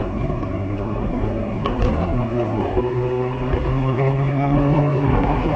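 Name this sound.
car horn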